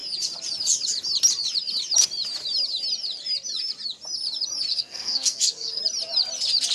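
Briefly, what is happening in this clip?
Dense, unbroken high-pitched chirping of many small birds.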